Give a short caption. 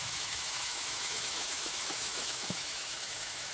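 Sliced onions, sweet peppers and tomatoes sizzling steadily in a frying pan, with a few light clicks scattered through it.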